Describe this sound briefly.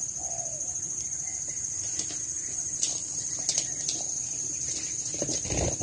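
Steady high-pitched insect trilling, typical of crickets, with a few faint scattered clicks.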